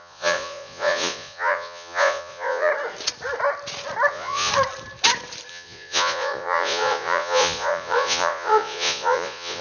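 Dogs barking and yelping in rapid, overlapping high-pitched calls, agitated at an unseen animal, with footsteps crunching through dry oak leaves.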